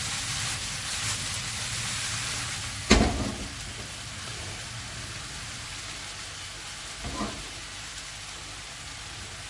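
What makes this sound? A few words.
frying pan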